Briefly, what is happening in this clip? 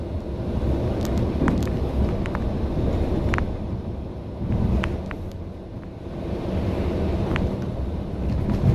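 Cabin sound of a MAN A91 bus under way.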